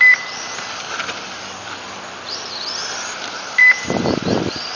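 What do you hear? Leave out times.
Radio-controlled touring cars racing, their motors giving short high whines that rise and fall as they pass. Sharp single beeps from the lap-counting system sound now and then, each time a car crosses the timing line.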